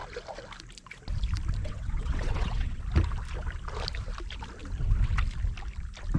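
Kayak paddling: paddle blades dipping and splashing, with water trickling off the blades and along the hull. A low rumble comes in suddenly about one and a half seconds in and stays under the splashes.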